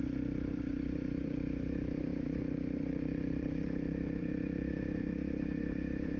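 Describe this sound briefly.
Honda CRF250L's single-cylinder four-stroke engine running under way on a dirt road.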